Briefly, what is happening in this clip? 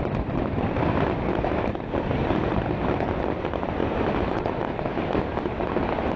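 Fireworks going off in a dense, continuous barrage of many overlapping bangs and crackles, with no pause.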